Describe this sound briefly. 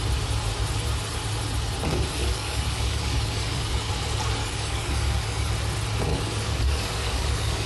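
Chopped bottle gourd sizzling steadily in a hot kadhai with a tomato and garlic-chilli masala, with a few faint taps over a low steady hum.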